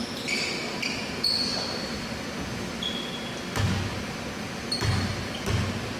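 Sneakers squeaking on a basketball court floor several times, short high squeals, and a basketball bouncing about three times in the second half.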